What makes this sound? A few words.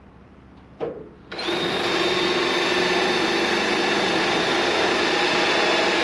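cordless drill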